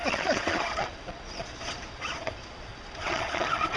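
Footsteps and rustling through ferns, brush and dry leaf litter as people pick their way down a steep wooded slope: irregular crunches and swishes, a little louder near the end.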